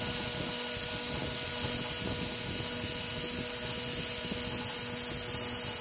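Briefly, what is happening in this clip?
CNC router spindle milling a slot in 16 mm 5083 aluminium alloy plate with an 8 mm two-flute end mill.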